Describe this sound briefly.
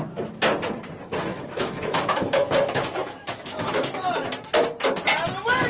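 Repeated sharp thumps and slaps of a large mahi-mahi (dolphinfish) thrashing on a boat deck, mixed with people's excited voices.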